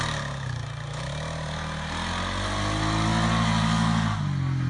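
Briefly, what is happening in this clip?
Honda Pioneer 500 side-by-side's single-cylinder engine revving under load in sand, its pitch climbing and falling several times as the throttle is worked.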